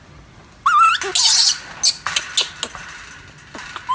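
Baby macaque giving short, high, whistle-like coo calls, one rising about a second in and a steadier one near the end. In between come a scratchy noisy burst and a few sharp clicks as it clambers on the chain-link fence.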